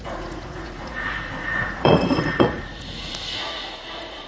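Dishware clinking twice against a metal soup pot, about half a second apart, each knock with a brief ring.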